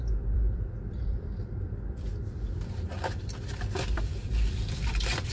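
Steady low road and engine rumble inside a moving car's cabin, with a couple of short clicks about three and four seconds in.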